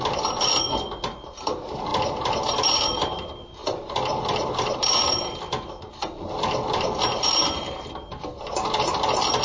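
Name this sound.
recoil starter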